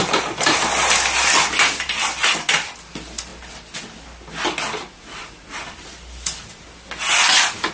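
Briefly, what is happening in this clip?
Eyelet curtains being handled on their curtain pole: the rings scrape and slide along the pole, and the fabric rustles.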